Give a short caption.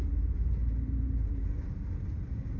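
Double-decker bus heard from inside while moving: a low rumble of engine, drivetrain and road, the engine's pitch rising and falling as the bus pulls away and slows.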